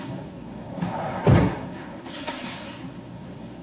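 A single dull thump about one and a half seconds in, against quiet room tone.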